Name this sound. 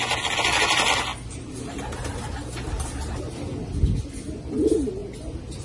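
pigeon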